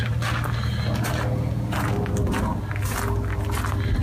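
Footsteps of a person walking on dirt ground, a run of irregular soft crunches over a low steady hum.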